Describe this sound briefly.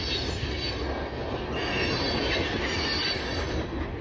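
Freight train cars rolling past at speed: a steady rumble of steel wheels on rail with repeated high-pitched wheel squeal.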